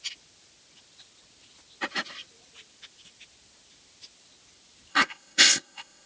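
Small plastic toys being handled and set down on a tabletop: scattered light clicks and taps, a cluster about two seconds in and the loudest pair of knocks near six seconds.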